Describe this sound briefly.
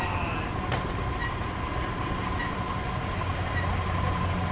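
Steady airport ramp noise: a low rumble of running aircraft and ground equipment with a steady high whine, broken by two sharp knocks.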